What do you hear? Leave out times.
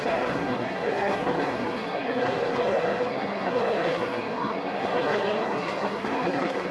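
Freight cars rolling past on steel wheels, a steady rumble with the click of wheels over rail joints.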